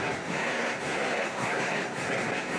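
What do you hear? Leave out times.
An electric passenger train passes at speed, with its wheels clicking rapidly over rail joints.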